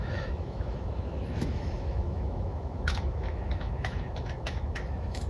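A quiet, steady low hum with a few faint small clicks and ticks scattered through it, from a touch-up paint brush being handled and dabbed on a car body.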